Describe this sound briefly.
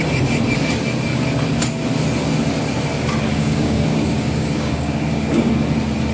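Toilet paper converting line machinery running steadily: a dense mechanical clatter and hum with a few sharp knocks scattered through it.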